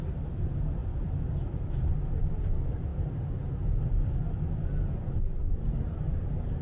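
Steady low rumble of a tram running along its track, heard from inside the passenger car.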